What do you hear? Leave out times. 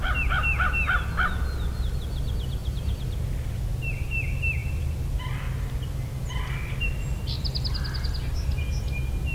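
Wild birds calling in the open.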